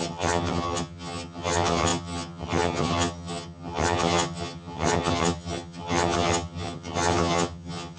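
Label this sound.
sewing machine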